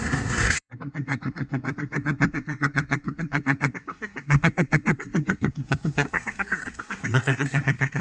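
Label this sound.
duck call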